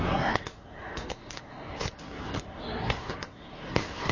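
Electric arc of a homemade 230 V mains salt-water welding machine, its rod struck against a steel plate: irregular sharp snaps and crackles. About four seconds in, the arc catches and a steady low mains buzz joins the crackling.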